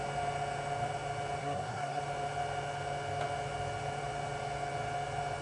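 Propane heater burner running with a faint, steady hum, the flame still patchy across the perforated burner panel shortly after a cold start.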